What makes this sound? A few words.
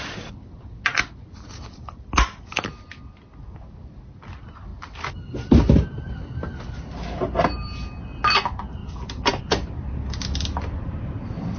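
hand tools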